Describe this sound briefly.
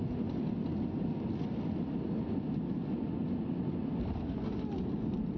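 Airbus A320 passenger-cabin noise on final approach: the steady, deep rush of the jet engines and airflow heard through the fuselage as the airliner descends low over the runway just before touchdown.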